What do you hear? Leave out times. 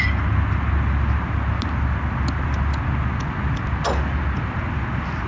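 A metal baseball bat hitting a ball.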